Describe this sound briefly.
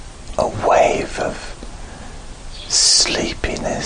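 A man whispering close to the microphone in short, slow phrases with pauses between them, the s-sounds sharp and hissy.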